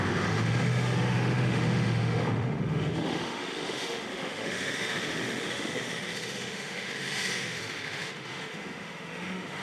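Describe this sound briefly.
Several full-size demolition derby cars' engines revving hard and running loud as the cars ram and push each other, with occasional knocks of car bodies hitting.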